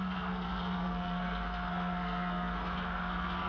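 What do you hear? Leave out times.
1968 MGB GT race car's 1.8-litre B-series four-cylinder engine running hard at steady high revs under racing load, with a loud low rumble of road and wind noise.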